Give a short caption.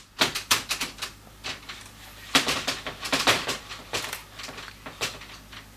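Wooden folding chair being unfolded and set down on a wooden stage floor: clusters of clacks and knocks from its slats, hinges and legs.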